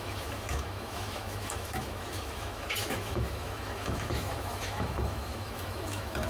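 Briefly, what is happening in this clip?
Steel ladle clinking and scraping against a stainless steel kadhai while milk is stirred as it reduces.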